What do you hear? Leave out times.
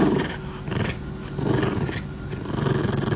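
Puppy growling while mouthing a plush toy: a series of short low growls.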